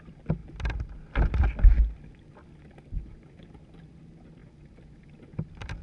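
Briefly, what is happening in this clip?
Irregular muffled knocks, taps and bumps, some in quick clusters, with brief swishes of water, picked up underwater by a GoPro in its waterproof housing on a chum pot rig. A faint steady low hum runs underneath.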